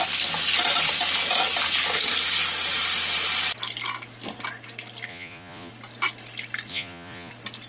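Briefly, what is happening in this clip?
Kitchen tap water running into a stainless-steel sink while cubed radish is rinsed by hand.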